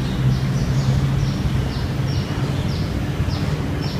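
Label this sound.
chirping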